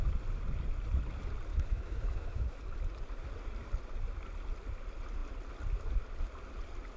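Shallow mountain river rushing steadily over a stony riffle, with irregular low rumbling buffets on the microphone.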